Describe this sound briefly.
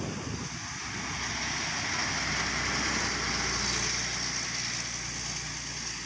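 Heavy diesel engines of buses and a truck pulling hard up a steep, winding highway grade as they pass one after another.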